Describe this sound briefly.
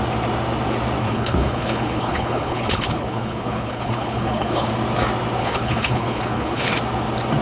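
Close-miked eating sounds of a burger.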